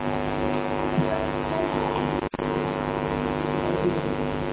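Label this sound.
mains hum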